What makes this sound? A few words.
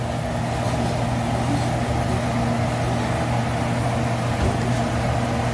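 machine hum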